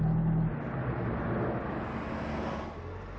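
Car engine and road noise heard from inside a moving car, steady and fairly loud, easing slightly about three seconds in.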